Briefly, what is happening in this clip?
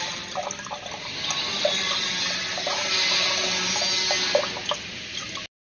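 A stream of water splashing into water in a glass carafe: a steady pouring hiss with short bubbly plops and drips.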